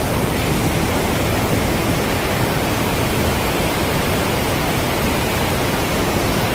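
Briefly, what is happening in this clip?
Bosch GWS 7-100 angle grinder running at full speed with no load, a loud steady whir. Its motor sounds strong again after the armature and carbon brushes were serviced.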